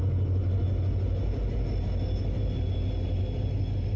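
Passenger train moving along the station platform: a loud, steady rumble with a low hum.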